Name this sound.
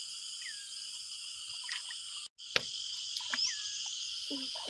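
water splashing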